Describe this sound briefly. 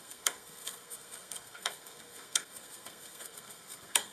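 Hex driver unscrewing a stopper bolt from a Creality Ender 3 S1 Plus bed plate: faint, irregular metal clicks, about eight of them, over a faint steady hum.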